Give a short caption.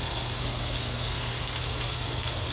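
Chicken skewers sizzling steadily on a grill pan, a continuous crackling hiss over a low steady hum.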